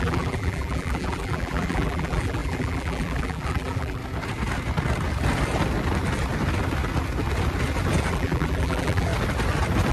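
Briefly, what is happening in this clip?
Wind buffeting the microphone on a moving motorcycle, mixed with road and engine noise.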